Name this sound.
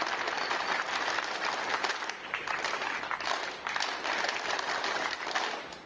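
applause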